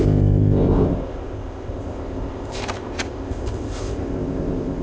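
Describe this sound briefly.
Car driving along the road: a steady engine and road hum.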